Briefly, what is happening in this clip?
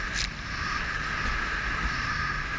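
Small watercraft under way on a rough sea: its engine runs steadily at speed under a steady rush of wind and water, with sharp knocks now and then.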